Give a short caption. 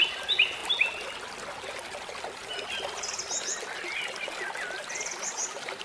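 Oil sizzling faintly in a nonstick frying pan as grated-potato pancakes fry.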